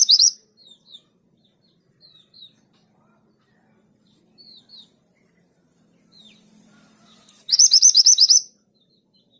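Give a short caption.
Minivet singing.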